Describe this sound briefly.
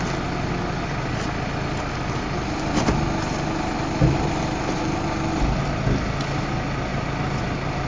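Case 105 JXU tractor's diesel engine running steadily at idle while it works a homemade crane.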